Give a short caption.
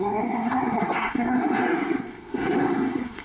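English bulldog growling in play.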